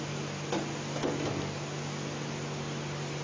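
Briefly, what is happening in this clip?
Churros deep-frying in the hot oil of an electric fryer: a steady sizzling hiss over a low hum.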